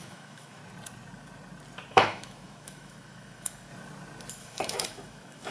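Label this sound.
rotary tool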